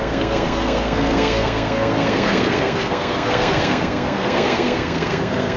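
Fast, high river rapids rushing over a submerged concrete wall and splashing around a wader's legs as he steps through the current: a steady, full rush of water.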